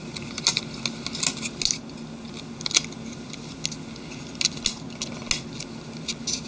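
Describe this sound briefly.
Plastic rear casing of a Samsung Galaxy Note 3 being fitted and pressed down onto the phone by fingers: a scattered run of light clicks and scrapes.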